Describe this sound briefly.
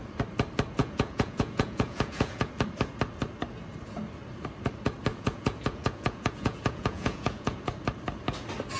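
Chinese cleaver rapidly slicing garlic cloves.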